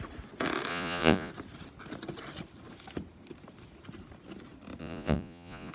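Small plastic Playmobil toy pieces and cardboard being handled close to the microphone: light rustling and scratching with small clicks, and a sharper click about a second in and again about five seconds in.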